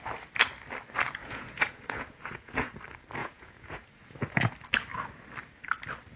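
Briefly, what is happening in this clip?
Close-miked chewing of fried bread: many short, irregular clicks of biting and chewing.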